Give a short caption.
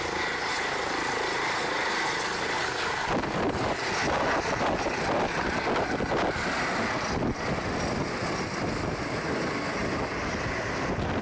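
Eurocopter EC135 rescue helicopter's twin turbines and rotor running at take-off power, with a steady high whine.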